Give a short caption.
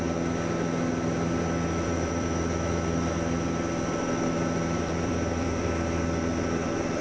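Steady drone of the Antonov An-24B's twin turboprop engines and propellers in flight, heard inside the cockpit.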